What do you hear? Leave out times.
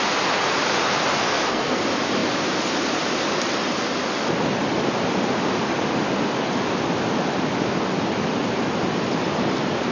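Pacific surf breaking and washing on the shore.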